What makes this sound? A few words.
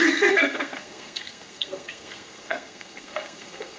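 laughter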